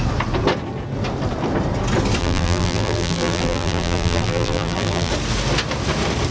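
A heavy rush of water gushing out of a dump truck's bed past the tailgate and splashing onto the ground, building about one and a half seconds in, with the truck's engine running underneath.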